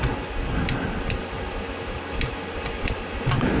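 Computer mouse clicking: about six sharp, irregularly spaced clicks over a faint steady hum.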